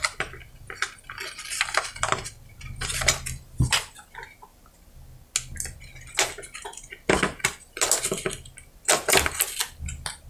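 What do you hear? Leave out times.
Hand tools and metal parts clicking and scraping irregularly as the carburettor is screwed back onto a small petrol generator engine.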